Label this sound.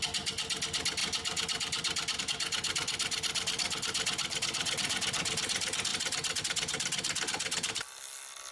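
wood lathe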